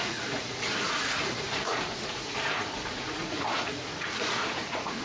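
A spatula stirring a thick, bubbling jujube and tamarind pickle in oil in a kadai, with a steady sizzle and a scrape of the spatula against the pan about once a second.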